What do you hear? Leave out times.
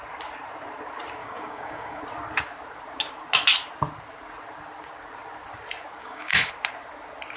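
Plastic spudger clicking and scraping against a smartphone battery and its frame as the battery is pried out: scattered short sharp clicks.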